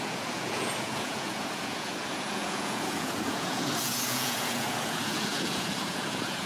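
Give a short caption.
Busy city road traffic: buses and cars passing, engines and tyre noise on a wet road.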